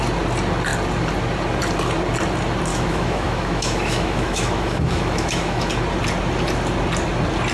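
Chicken nuggets being chewed and eaten: small wet clicks and mouth smacks scattered throughout, over a steady low hum, with a dull thump about five seconds in.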